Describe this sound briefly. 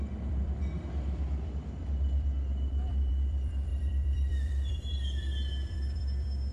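Metra commuter train with an MP36 diesel locomotive pulling into the station.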